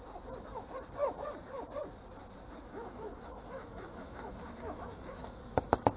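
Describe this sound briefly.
Honeybees buzzing around an open hive.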